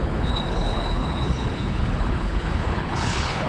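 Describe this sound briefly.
Wind rushing over the microphone of a moving bicycle, with steady low road and traffic rumble.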